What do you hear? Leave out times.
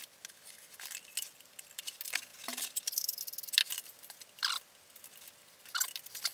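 Crinkling, rustling and tearing of a vinyl shower pan liner being cut and handled, with scattered short clicks and taps from hand tools.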